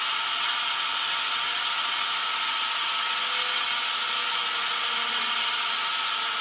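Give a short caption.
Large wood lathe running with a log spinning on it, a steady machine whine mixed with the hiss of a tool working the turning wood.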